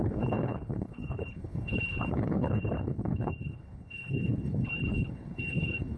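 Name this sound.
backup alarm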